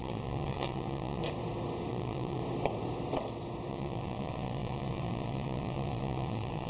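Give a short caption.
Crane engine running steadily as the crane holds a section of the set.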